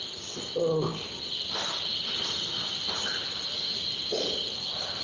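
Steady, high-pitched chirring of insects, picked up at low level. There is a brief vocal sound about half a second in and a few faint clicks.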